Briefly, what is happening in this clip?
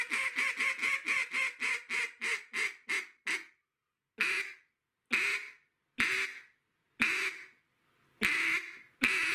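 Echo single-reed, Arkansas-style duck call blown as hen mallard quacks by a caller still learning the switch from a double reed. It starts with two runs of quick, evenly spaced quacks.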